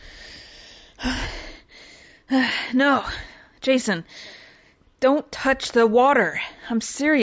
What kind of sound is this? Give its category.
Speech > Solo speech